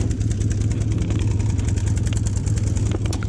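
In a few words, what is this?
boat motor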